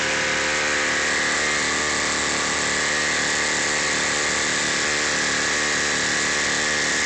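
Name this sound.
outboard motor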